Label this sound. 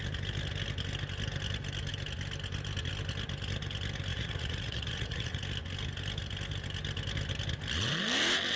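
car engine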